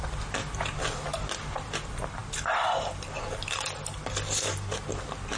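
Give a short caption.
Close-up biting and chewing of frozen chocolate-coated jelly cubes: crackly clicks of the frozen coating breaking and wet mouth sounds.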